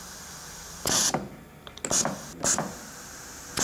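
Compressed air hissing out of a pneumatic trainer's valves in four short bursts, with clicks, as the push-button input valves feeding an AND valve are pressed and released and the spring-return cylinder moves.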